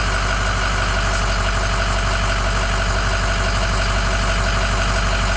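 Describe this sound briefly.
Smittybilt 2781 12-volt air compressor running steadily while inflating a truck tire, over a truck engine idling.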